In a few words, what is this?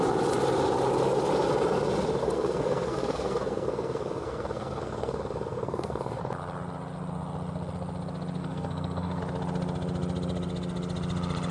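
engine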